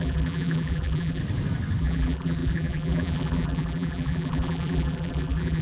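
An ATV engine idling steadily, close to the microphone.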